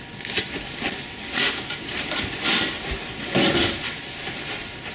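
Cardboard model-kit boxes being handled and set down on a wooden table: a run of irregular knocks and scrapes, the loudest about one and a half and three and a half seconds in.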